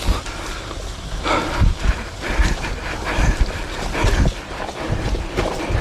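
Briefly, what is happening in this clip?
Factor gravel bike riding over rough dirt singletrack, with irregular thumps and rattles as the tyres hit bumps and roots, over a steady rushing noise of tyres and wind on the microphone.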